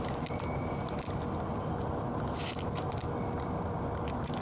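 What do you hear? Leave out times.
Two cats crunching dry kibble from plastic dishes: a run of crisp, irregular crunching clicks over a steady low background rumble.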